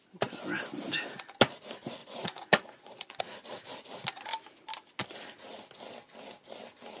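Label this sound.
paint roller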